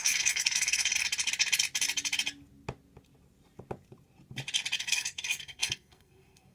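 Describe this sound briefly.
Shaving-foam aerosol can spraying in two bursts, a crackly sputtering hiss.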